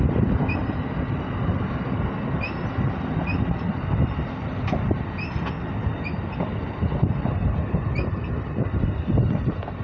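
Amtrak passenger cars rolling past close by: a steady rumble of steel wheels on rail with scattered clicks and short high squeaks.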